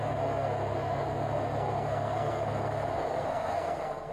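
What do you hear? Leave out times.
Mitsubishi Pajero Sport's engine revving under load as it pushes through a deep mud-and-water rut, tyres churning the muddy water.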